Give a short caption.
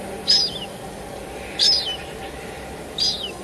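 Steady rain with a bird calling repeatedly over it.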